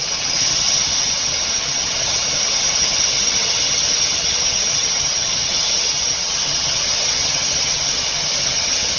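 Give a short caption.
Blue Angels F/A-18 Hornet jet engines running at idle on the ramp: a steady high-pitched whine over a constant rushing noise.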